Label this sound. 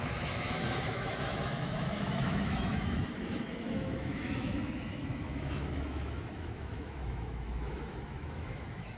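jet airliner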